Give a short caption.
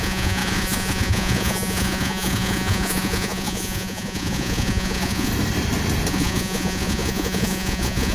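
Norfolk Southern Herzog work train rolling past, a steady low rumble of wheels on rail with frequent short, high squeaks and clicks from the wheels throughout.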